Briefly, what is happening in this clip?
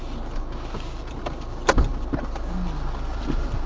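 Car slowing to a crawl, heard from inside the cabin: a steady low engine hum with scattered light clicks and knocks.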